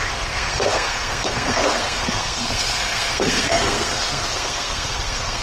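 Chicken pieces sizzling and frying in a large black wok over a wood fire, stirred with a ladle, with a few sharp clicks as the ladle knocks and scrapes against the pan.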